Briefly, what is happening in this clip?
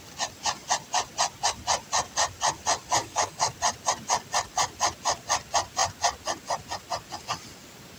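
Liner pen hatching on kraft paper.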